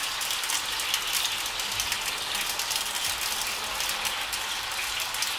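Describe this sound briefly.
Breaded chicken pieces sizzling and crackling on a foil-lined tray in a toaster oven.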